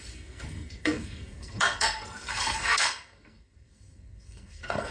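Metal spoons clinking and scraping against bowls as rice is scooped and mixed, a few sharp clinks among them. The clatter stops for about a second and a half, just past the middle, then resumes.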